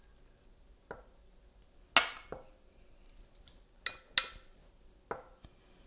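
Wooden spoon stirring thick brownie batter in a ceramic mixing bowl, knocking and clinking against the bowl about half a dozen times; the loudest knocks come about two and four seconds in.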